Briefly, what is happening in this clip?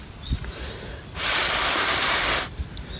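Dry bark fibres rubbed and twisted between the hands to fluff a tinder bundle.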